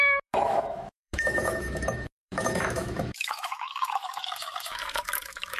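A cat's short meow that ends just after the start, then liquid poured into a tall drinking glass in a few short separate stretches, the longest a steady pour of milk into the glass over jelly cubes.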